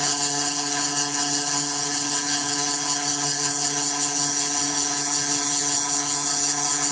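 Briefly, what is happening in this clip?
Robotic MIG welding torch running an arc along a sheet-metal bracket: a steady, loud electric buzz.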